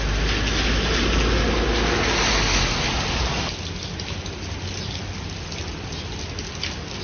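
Steady rain falling and splashing onto wet paving tiles and puddles. A low rumble sits under it for the first few seconds, and the sound steps down to a softer, even hiss about three and a half seconds in.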